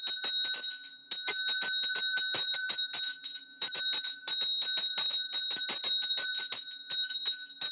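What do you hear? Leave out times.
A puja bell rung rapidly and without letup, as for the lamp offering (arati), its bright ringing tones held over a quick run of strokes.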